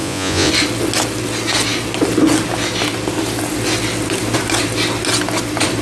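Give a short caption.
Chopped onions frying in butter and oil in a pan, sizzling steadily, while a utensil stirs the mixture and taps and scrapes against the pan with frequent light clicks.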